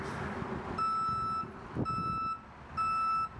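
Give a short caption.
A 2009 Freightliner M2 106 flatbed truck's diesel engine running as the truck drives and pulls around.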